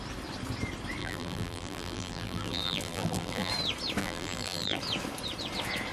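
Chickens clucking and squawking: several short, high calls that rise and fall, bunched in the second half, with a few sharp cracks among them.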